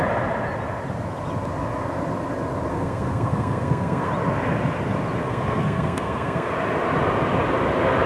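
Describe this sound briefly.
First Great Western InterCity 125 High Speed Trains, with diesel power cars and wheels on rail, running past at speed.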